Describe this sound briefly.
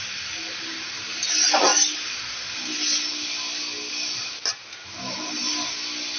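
Chopped water spinach simmering in a little water in an aluminium kadai, with a steady hiss of steam and boiling, while a metal spatula stirs and scrapes the pan.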